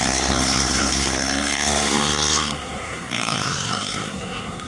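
Motorcycle engine running steadily at close range while riding, then easing off about two and a half seconds in, leaving quieter, uneven engine noise.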